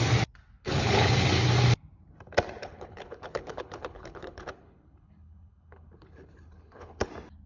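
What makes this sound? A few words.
electric motor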